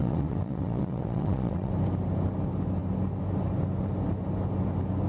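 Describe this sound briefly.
Cessna Caravan's single Pratt & Whitney PT6A turboprop engine and propeller droning steadily in the climb after takeoff, heard from inside the cabin, with a thin high whine over the deep hum.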